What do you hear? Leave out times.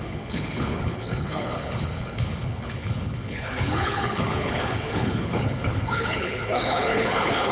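Basketball bouncing on a hardwood gym floor and sneakers squeaking, in an echoing gym.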